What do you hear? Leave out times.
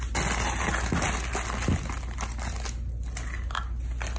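Plastic toy wrapping crinkling as it is handled and unwrapped by hand, with many short irregular crackles.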